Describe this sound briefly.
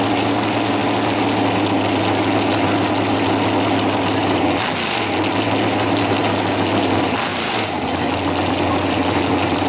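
Dragster's open-header V8 engine idling loudly and steadily.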